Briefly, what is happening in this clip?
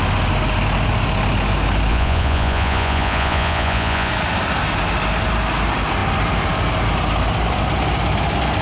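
Several diesel tow trucks, flatbed car carriers and a heavy wrecker, driving slowly past one after another, their engines running steadily with a continuous low rumble.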